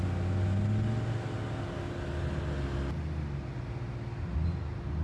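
A car engine running close by, a low steady rumble that swells about half a second in and then settles.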